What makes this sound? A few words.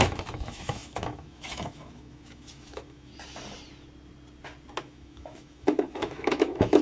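sewing machine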